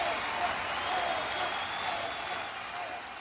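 Audience applauding, with scattered voices in the crowd, fading away near the end.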